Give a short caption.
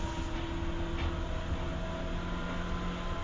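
Seibu 301 series resistance-control electric train heard from inside a motor car: traction motor and gear whine slowly rising in pitch as the train gathers speed, over a steady rumble of wheels on rail.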